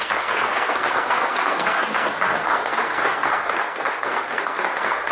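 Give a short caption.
Audience applauding: many hands clapping at once.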